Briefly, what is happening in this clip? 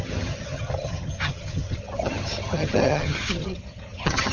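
African bull elephant at very close range, low irregular rumbling noises as it steps in and pushes its trunk into a camera backpack, with a couple of brief sharper rustles from the trunk at the bag.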